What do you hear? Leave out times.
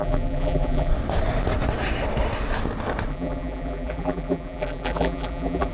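Handling noise of a small wooden kit part and hand tools on a cutting mat.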